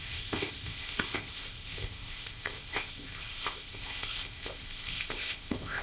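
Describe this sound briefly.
Wooden spatula scraping and stirring shredded beef and onion masala in a nonstick frying pan, in repeated irregular strokes over a steady sizzle of frying.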